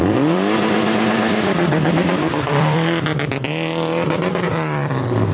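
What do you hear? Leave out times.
Modified cars accelerating past one after another, engines revving.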